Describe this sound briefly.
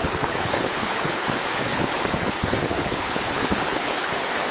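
Turbulent glacial meltwater river rushing over rocks and through rapids, a steady, unbroken rush of water.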